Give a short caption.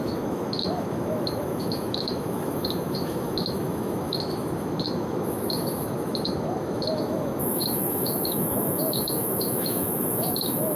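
Forest insects calling.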